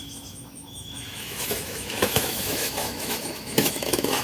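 Cardboard box being handled and turned over in the hands: soft rustling and scraping with scattered light clicks and a couple of sharper knocks, starting after about a second and a half of near quiet.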